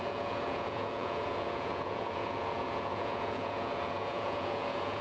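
Steady mechanical background noise in a machine shop: a constant rushing hum with a couple of steady tones held through it, with no change or break.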